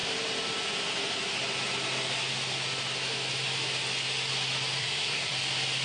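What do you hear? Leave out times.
OGAM PO-340 multi-rip saw starting up.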